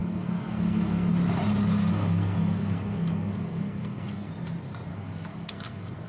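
Low droning hum that swells for a couple of seconds and then fades away, with a few faint clicks of plastic keyboard parts being handled.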